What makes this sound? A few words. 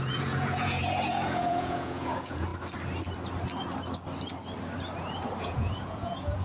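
chirping animal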